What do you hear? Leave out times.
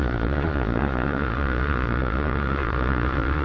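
Vehicle engine running steadily while driving, its pitch slowly rising and falling.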